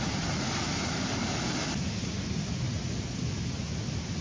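Wind buffeting the microphone over the steady rush of rough surf, mostly a low rumble. The higher hiss drops away about one and a half seconds in.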